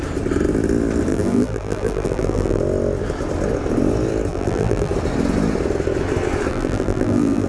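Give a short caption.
Off-road dirt bike engines running at low speed, revving up and down over and over as they work through rocks.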